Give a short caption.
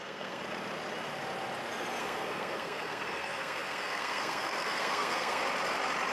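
Road traffic.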